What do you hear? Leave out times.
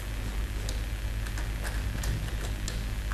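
Computer keyboard being typed on: irregular, separate key clicks over a steady low hum.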